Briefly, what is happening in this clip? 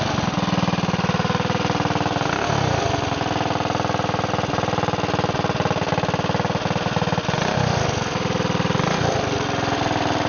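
Harbor Freight Predator 212cc single-cylinder engine, built as a mild race engine with a hotter cam, ported head and high compression, running through a chrome exhaust.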